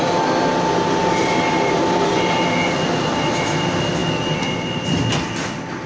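Kaohsiung MRT Orange Line three-car electric train pulling out of an underground station behind platform screen doors: steady running noise with a constant whine and brief squeals from the wheels. About four and a half seconds in there is a knock, and then the sound gets quieter.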